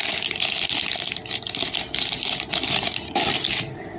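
Thin clear plastic pouch crinkling and crackling as hands pull circuit boards out of it, in fast irregular rustles that stop just before the end.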